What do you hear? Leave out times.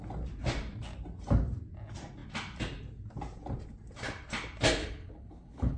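Hands working a shifter boot over the gear lever and pressing it into the console.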